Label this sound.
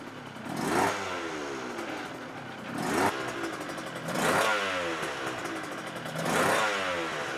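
motorcycle engine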